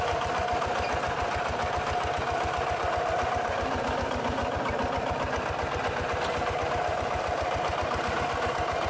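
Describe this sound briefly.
Kubota RT 140 DI walking tractor's single-cylinder diesel engine running steadily, a rapid even beat of firing pulses, as the tractor works its way across dry, broken ground.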